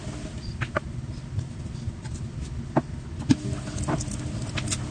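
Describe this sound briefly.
A handful of faint, irregular clicks and taps over a low steady hum: a knife scraping cheese from a foil wrapper and knocking lightly on a wooden chopping board while dough is filled.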